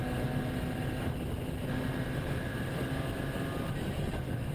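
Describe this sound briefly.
BMW race car's engine heard from inside the stripped cabin, accelerating with its revs climbing steadily.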